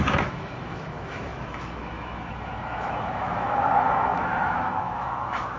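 A wooden interior door in a travel trailer sliding open with a short rattling clatter in the first half second. A soft rushing noise follows and swells around four seconds in.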